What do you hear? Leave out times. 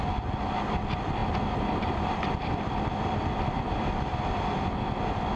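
Sport motorcycle riding at a steady cruising speed: the engine runs with a steady whine under a constant rush of wind and road noise.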